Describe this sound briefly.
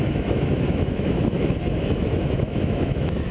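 2006 Honda Shadow 750's V-twin engine running steadily at highway cruising speed, mixed with steady wind rush on a helmet-mounted camera.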